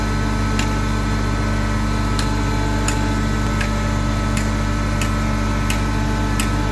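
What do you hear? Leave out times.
Construction-site machinery running steadily.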